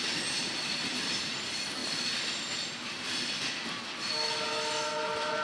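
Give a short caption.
Passenger train coaches rolling away over the track, their wheels clattering steadily at low speed.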